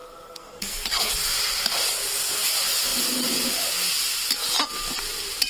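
Mashed young jackfruit and potato filling sizzling in mustard oil in a metal kadai as it is stirred with a steel spatula, with a few clicks and scrapes of the spatula against the pan. The sizzle starts suddenly about half a second in.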